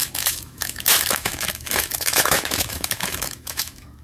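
A Bowman Chrome baseball card pack's foil wrapper torn open at its crimped seal: a dense run of crinkling and tearing that stops about four seconds in.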